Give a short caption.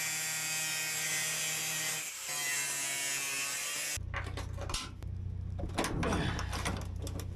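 DeWalt angle grinder with a cutoff wheel cutting through the rusty steel floor pan of a truck cab. Its motor whine dips in pitch each time the wheel bites into the metal and recovers as it eases off.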